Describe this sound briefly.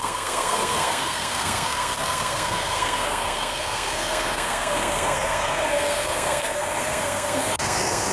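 JPT 1800-watt electric pressure washer running with a steady whine while its high-pressure water jet hisses against a car's body panels and wheels.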